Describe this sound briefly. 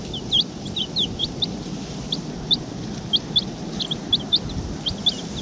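Two-week-old Rhode Island Red chicks peeping, with many short high peeps in quick runs throughout.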